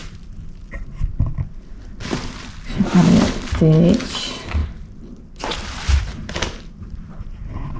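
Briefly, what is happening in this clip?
Plastic bubble wrap crinkling and rustling as a parcel is pulled open by hand, in irregular bursts with short pauses.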